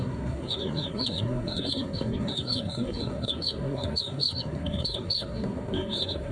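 A brood of week-old White Leghorn chicks peeping nonstop: many short, high, overlapping chirps, several a second.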